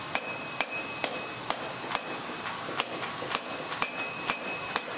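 Blacksmith's hand hammer striking a red-hot twisted iron bar on an anvil, an even beat of about two blows a second, with a high ring from the anvil carrying between blows.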